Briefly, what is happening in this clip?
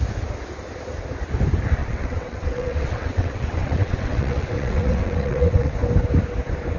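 Wind buffeting the microphone.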